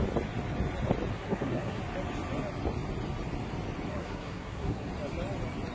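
Steady, uneven low rumble of wind buffeting a phone microphone, with faint, indistinct voices in the background.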